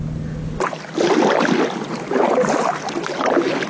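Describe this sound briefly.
Water splashing and sloshing around a kayak as it is paddled across a lake, in uneven surges.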